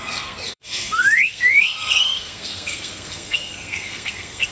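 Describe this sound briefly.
Hill mynas calling: a busy run of loud whistled notes, rising and falling glides and sharp clicks.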